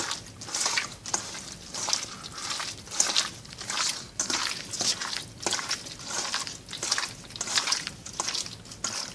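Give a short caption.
A hand squishing and kneading raw chicken pieces in a wet spice paste of ginger, garlic and onion in a stainless steel bowl.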